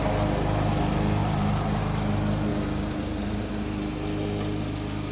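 Petrol walk-behind lawn mower engine running steadily, growing a little quieter after a couple of seconds as the mower moves away.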